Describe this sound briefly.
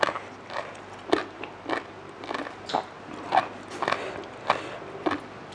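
Close-miked eating sounds: wet chewing and smacking with a steady run of sharp mouth clicks, and brief slurps as rice noodles are sucked in, from someone eating spicy papaya salad with fermented rice noodles and seafood.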